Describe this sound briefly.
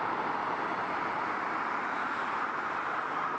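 Steady road traffic noise from buses and cars crossing the bridge.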